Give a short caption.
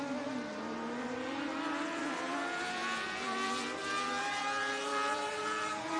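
Dwarf car's motorcycle engine revving up and down through the corners and straights of a qualifying lap on a dirt oval, getting steadily louder as the car comes nearer.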